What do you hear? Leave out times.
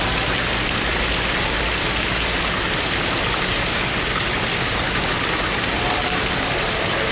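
Water from garden fountains splashing and trickling steadily into their basins.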